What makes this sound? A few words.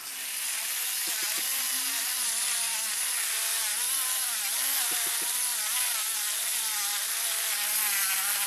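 angle grinder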